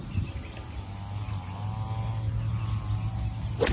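A golf iron strikes the ball once near the end, a single sharp click. Before it, faint bird calls and insect chirps.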